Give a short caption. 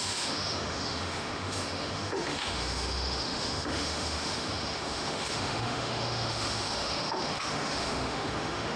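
Outdoor ambience: a steady background hush with distant birds chirping, and a few short soft clicks and knocks scattered through it.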